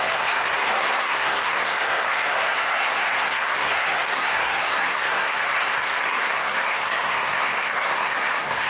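Theatre audience applauding steadily, a dense sustained clapping that eases off slightly near the end.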